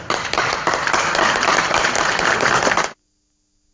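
A group of people applauding, a dense patter of hand claps that cuts off suddenly about three seconds in.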